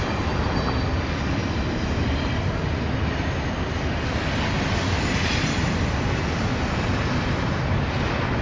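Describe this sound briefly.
Double-stack intermodal container freight train rolling by, a steady rumble of cars and wheels on the rails with a few brief, high wheel squeals on the curve.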